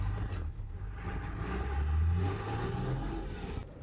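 Twin-turbo Cummins diesel engine in an off-road Jeep, heard from inside the cab, pulling under throttle; its pitch climbs as it revs up about two-thirds of the way in.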